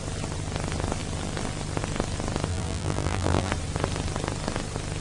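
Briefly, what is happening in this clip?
Steady crackling noise, dense fine clicks over a hiss, with a low steady hum underneath. This is the surface and transfer noise of a silent film's soundtrack.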